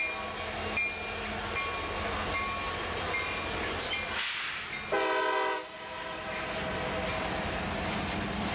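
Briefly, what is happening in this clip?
CSX diesel freight train passing close by, the lead locomotive sounding its horn in repeated blasts.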